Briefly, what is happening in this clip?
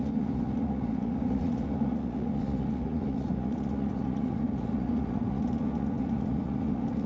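Class 158 diesel multiple unit heard on board while under way: its underfloor diesel engine runs at a constant speed with a steady, unchanging hum over the rumble of the train.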